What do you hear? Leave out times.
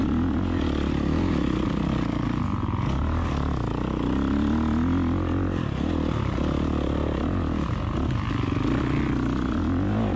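A 2023 Husqvarna FX350's 350cc four-stroke single-cylinder engine running under load off-road, its note rising and falling with the throttle.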